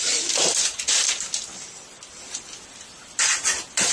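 Plastering trowel scraping lime-based Marble Stone Venetian plaster, a few short strokes with a quieter stretch in the middle.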